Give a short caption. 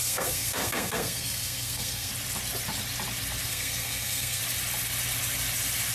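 Stir-frying in a wok: food sizzles steadily while a metal ladle clanks and scrapes against the wok in quick, irregular strokes over a steady low hum.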